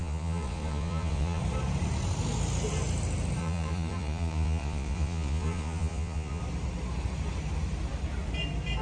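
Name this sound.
car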